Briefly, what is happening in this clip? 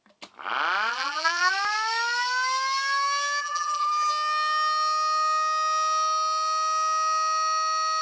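Helin VS1 electric motor siren on a test run.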